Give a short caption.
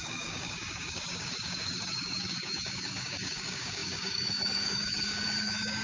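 KDS Agile 5.5 radio-controlled helicopter spooling up on the ground.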